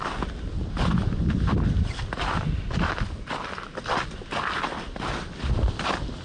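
Footsteps of a person walking through snow on a trampled path, about two steps a second.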